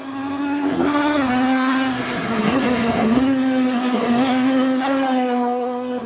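Peugeot 207 rally car's engine running hard at high revs as the car comes closer and passes. The pitch stays level with a few brief dips, and there is one sharp crack near the end.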